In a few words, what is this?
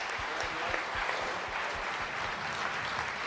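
crowd applause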